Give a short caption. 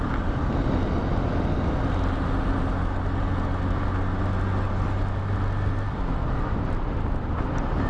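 Motorcycle ridden at a steady speed: the engine runs evenly under a constant rush of wind and road noise.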